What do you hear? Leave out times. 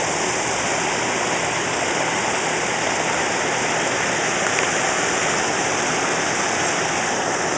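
Steady rush of running water at a pond, unbroken and even throughout.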